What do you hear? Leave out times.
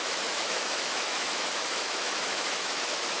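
Waterfall spilling over rocks and a rocky mountain stream rushing below, a steady loud rush of water with no let-up.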